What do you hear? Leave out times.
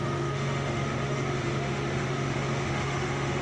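Fishing boat's engine running steadily at an even speed, a constant low drone with several steady tones.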